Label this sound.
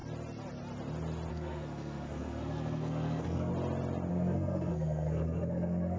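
vehicle engine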